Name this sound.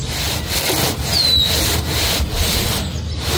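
plywood sheet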